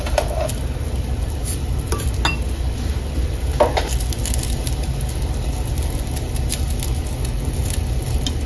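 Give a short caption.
Kitchen work sounds: scattered light clicks and a few brief ringing clinks of dishes and utensils over a steady low hum.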